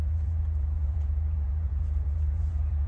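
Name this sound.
diesel locomotive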